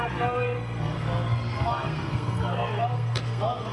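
Indistinct voices in a large hall over a steady low hum, with one sharp knock a little over three seconds in.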